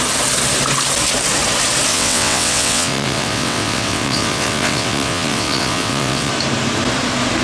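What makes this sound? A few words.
water tap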